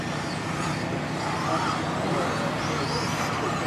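1/10-scale radio-controlled truggies racing on a dirt track, their motors whining and rising and falling in pitch as they accelerate and slow for the turns.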